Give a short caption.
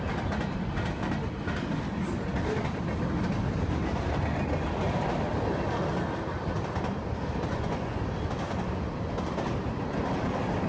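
Norfolk Southern mixed freight train cars rolling past close by: a steady loud rumble of steel wheels on rail, with a running clickety-clack of wheels over rail joints.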